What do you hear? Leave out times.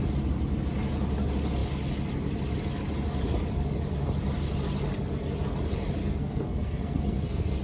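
Class 52 'Western' diesel-hydraulic locomotive's twin Maybach engines running under power, heard from an open train window with wind buffeting the microphone and the rumble of the wheels.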